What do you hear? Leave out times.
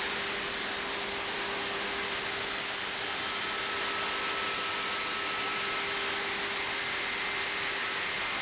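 Feed-processing machine running.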